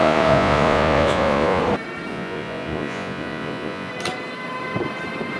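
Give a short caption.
Electric locomotive hauling passenger coaches, its traction motors whining in a chord of several tones over the rumble of wheels on the rails. The whine holds steady and sags slightly.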